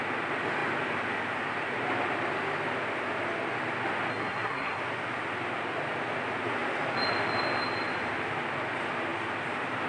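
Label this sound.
background noise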